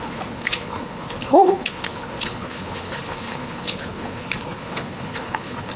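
Chewing and crunching of sour unripe green mango, close to lapel microphones, heard as a scattered run of small crunches and clicks. About one and a half seconds in, a short, loud vocal yelp with a quickly rising pitch.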